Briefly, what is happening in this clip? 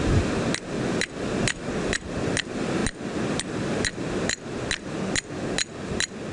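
Small hammer striking a thick metal ring laid on a metal plate: one blow, a short pause.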